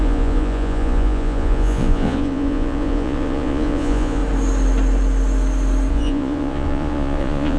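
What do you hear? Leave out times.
Backhoe loader diesel engines held at about 1500 rpm, heard from inside the cab during a front-loader lift test.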